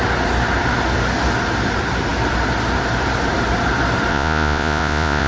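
MTR Adtranz-CAF electric multiple unit running at speed: a steady rumble of wheels on rail with a faint whine on top.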